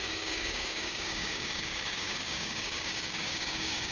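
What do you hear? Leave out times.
High-velocity dog dryer (blaster) blowing on a Newfoundland's thick coat: a loud, steady rush of air over a high motor whine.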